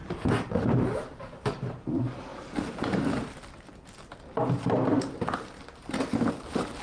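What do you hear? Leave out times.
Cardboard box and plastic packaging rustling and crinkling as a mixer attachment, a mincer, is taken out and unwrapped, with a few sharp knocks of parts against the box.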